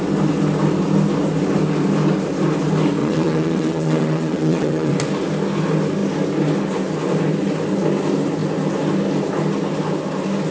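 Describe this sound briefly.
A steady low hum, with a few faint clicks from the plastic frame and parts of a phone being handled and fitted together.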